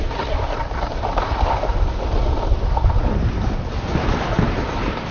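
Wind buffeting the microphone in a heavy, fluttering rumble from moving at speed, over the steady hiss and scrape of skis sliding on hard-packed snow.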